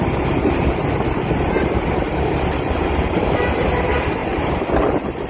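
Wind noise on the microphone mixed with the motorbike's engine and street traffic while riding through town, with a brief louder sound about four and a half seconds in.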